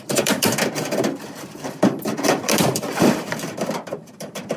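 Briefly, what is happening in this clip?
Tin snips cutting galvanized hardware cloth, a long irregular run of sharp metallic clicks as the wire strands snap.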